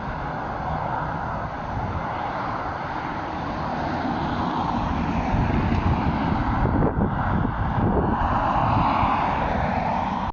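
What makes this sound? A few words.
jet airliner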